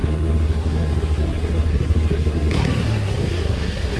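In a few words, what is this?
ATV engine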